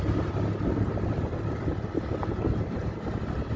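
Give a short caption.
Motorcycle engine of a tricycle with sidecar running steadily under way, heard from inside the sidecar, with constant rattling and clatter as it rides over a rough gravel road.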